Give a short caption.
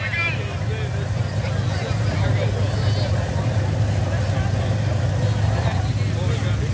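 Two drag race cars' engines idling at the starting line, a steady low rumble.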